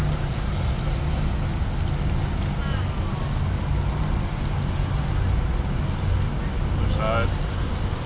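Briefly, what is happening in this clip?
Steady low outdoor rumble of wind on the microphone and distant motor noise from the water.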